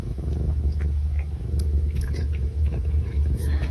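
A domestic cat purring softly, a low steady rumble, with a few faint soft ticks over it.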